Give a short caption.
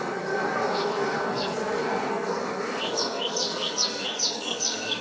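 A small songbird's rapid trills of high repeated notes in three runs.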